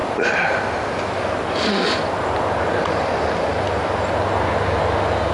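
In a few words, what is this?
sniff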